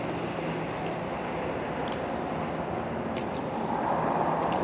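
Street traffic: a steady wash of passing vehicles, swelling as one goes by near the end.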